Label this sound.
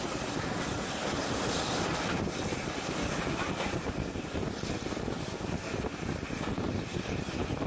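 steam train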